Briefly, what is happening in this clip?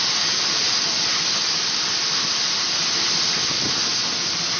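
Diesel-driven multipurpose chopper-grinder (hammer-mill type, 8 hp diesel) running steadily while grinding feed material such as corn cobs or husks into powder. It makes an even, loud mechanical rush with a strong high hiss.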